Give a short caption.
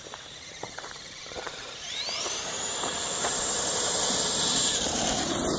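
RC Clodbuster monster truck's electric motors whining as it accelerates toward the microphone.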